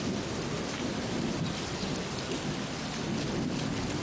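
Thunderstorm: steady rain falling, with a low rumble of thunder under it.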